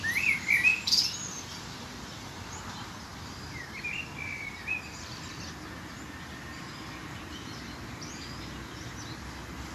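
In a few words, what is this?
bird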